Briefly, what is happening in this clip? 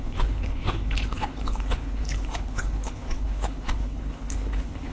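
Close-up chewing and biting of crispy fried bánh khọt topped with shrimp: a dense, irregular run of crisp crunches.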